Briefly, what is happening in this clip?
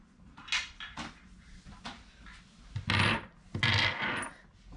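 Metal crib-frame bars clanking and clinking against each other as they are handled.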